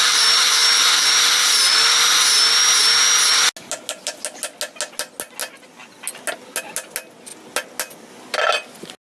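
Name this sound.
hammer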